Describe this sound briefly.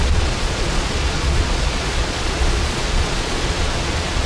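Water pouring over a low dam spillway and rushing across rocks: a steady, dense hiss.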